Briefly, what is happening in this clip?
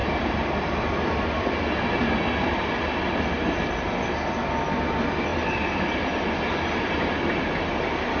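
Loco-hauled passenger train of Transport for Wales coaches, led by a class 67 diesel locomotive, rolling past along the platform: a steady rumble of wheels on rail.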